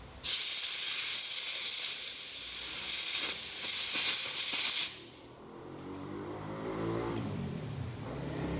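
Compressed air hissing loudly from a workshop air blow gun forced into a thin windshield-washer hose to blow out the salt and mineral scale clogging it, lasting about four and a half seconds with a few surges near the end. Afterwards a low motor hum rises gradually.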